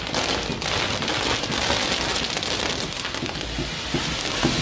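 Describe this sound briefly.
Fireworks tower burning, with a dense, continuous crackle and hiss of spark fountains and small firecrackers.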